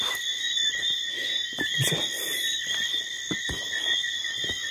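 Steady high-pitched night chorus of calling insects or frogs, several pitches held together, with scattered crunches and snaps of footsteps on dry leaves and twigs.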